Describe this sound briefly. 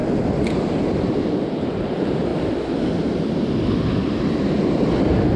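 Ocean surf breaking and washing up a sandy beach, with wind buffeting the microphone in a steady, loud rush.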